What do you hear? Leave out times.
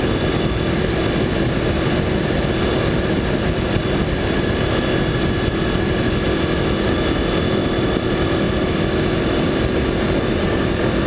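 Honda VFR800 V4 engine running at a steady high-speed cruise, its note held level under heavy wind rush and tyre-on-asphalt roar picked up by a camera mounted low beside the front wheel.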